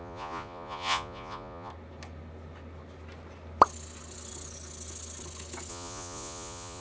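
Light clicks and taps of metal parts being handled as a pen blank is fitted on a lathe mandrel, then a single sharp pop about three and a half seconds in. After the pop comes a steady hiss of sandpaper rubbing on the cocobolo-and-epoxy blank.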